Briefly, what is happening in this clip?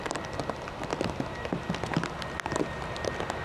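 Raindrops striking a surface close to the microphone.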